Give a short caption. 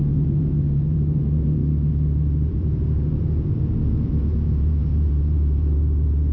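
Passenger riverboat's diesel engine running at steady speed, a loud low drone.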